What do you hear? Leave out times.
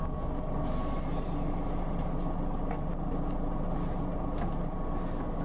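Scania OmniDekka double-decker bus's diesel engine idling steadily just after being started, heard from inside the lower-deck cabin.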